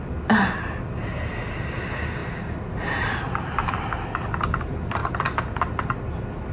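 Makeup brush tapping and working in a plastic eyeshadow palette: a quick run of light clicks in the second half. A short sharp sound about half a second in is the loudest thing, with soft hissing noise after it.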